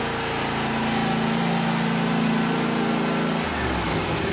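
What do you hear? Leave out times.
Wright Stander B stand-on mower's engine running steadily as the mower is driven up close.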